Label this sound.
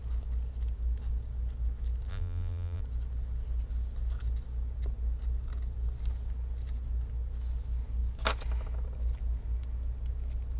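laptop parts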